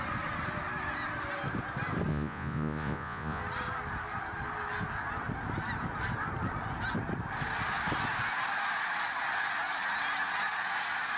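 A large flock of snow geese calling, a dense unbroken din of honking. A low rumble underneath stops abruptly about seven seconds in, where the flock sound shifts to a brighter, higher mix.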